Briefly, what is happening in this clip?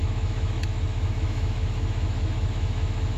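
Snowmobile's two-stroke twin engine idling steadily, a 2002 Arctic Cat ZR 600 EFI.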